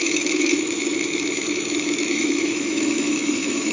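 Small flame-heated Stirling engine running steadily, its propeller spinning fast with a steady whirring hum.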